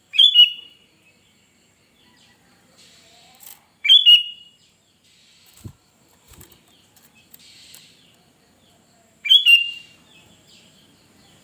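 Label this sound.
bulbul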